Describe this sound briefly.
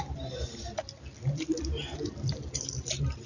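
Wet squelching eating sounds: a curry-soaked whole chicken being pulled apart by hand, mixed with chewing, with a few sharp clicks.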